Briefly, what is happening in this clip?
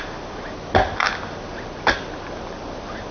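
Axe chopping into a felled log, sharp single strikes.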